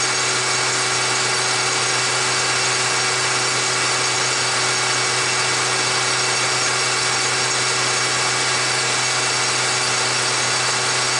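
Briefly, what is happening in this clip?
Bacharach diesel injection pump test stand running steadily at about 2000 rpm, driving a VE rotary injection pump that feeds a set of PowerJet Stage 2 injectors during a flow test.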